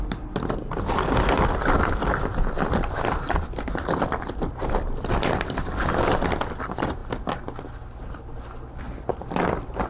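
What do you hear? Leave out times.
Cardboard jigsaw puzzle pieces rustling and clicking against each other and the cardboard box as fingers rummage and stir through a heap of them.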